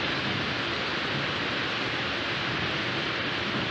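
Heavy rain falling steadily during a thunderstorm, a constant even hiss.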